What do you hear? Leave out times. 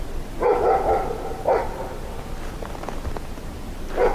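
A dog barking in three short bouts.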